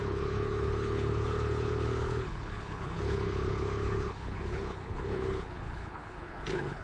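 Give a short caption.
Single-cylinder 50cc four-stroke engine of a Honda Monkey–replica mini bike, heard from the rider's seat, with the revs climbing slowly under throttle.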